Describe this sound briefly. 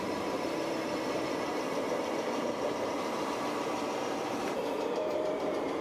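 Engine sound of radio-controlled model trucks and tractors running steadily, with a few held tones over a constant mechanical noise.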